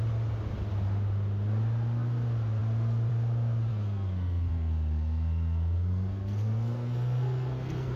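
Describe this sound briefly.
Side-by-side UTV engine running while driving along a dirt trail.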